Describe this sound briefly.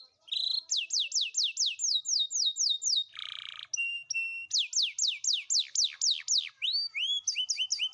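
Canary singing long, fast trilled rolls.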